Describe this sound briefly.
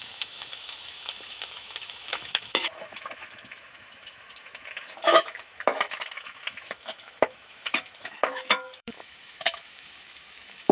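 Small mourola fish sizzling as they deep-fry in hot oil in a kadai.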